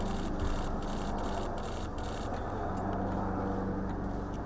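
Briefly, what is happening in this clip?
Low steady hum of idling car engines.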